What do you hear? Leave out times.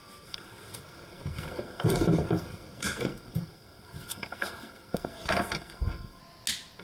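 Handling noises from a spiral fluorescent photo bulb in its plastic lamp holder and its cord: irregular clicks, knocks and rustles.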